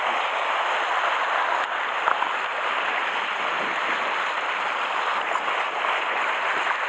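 Small sea waves washing and foaming over shore rocks: a steady hiss of surf.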